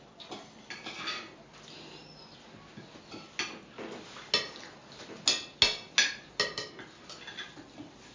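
Cutlery clinking and scraping against plates and dishes at a meal, a run of short sharp clinks that come thickest and loudest from about three to seven seconds in.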